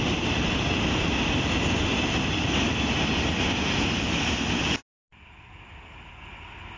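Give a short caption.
KTMB Class 25 diesel locomotive hauling the Petronas urea freight train, passing close with its engine running.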